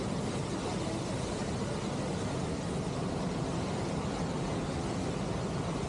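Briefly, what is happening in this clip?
Steady rushing roar of waterfalls and churning river water, with no change in level.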